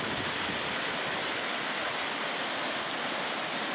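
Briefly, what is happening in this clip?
Lineham Falls, a tall waterfall spilling down stepped rock ledges, rushing with a loud, steady roar of falling water.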